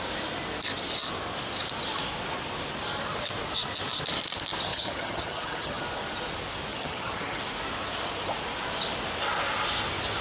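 Cat crunching dry food: scattered sharp crunches, thickest in a quick cluster about three and a half to four and a half seconds in, over a faint steady outdoor hiss.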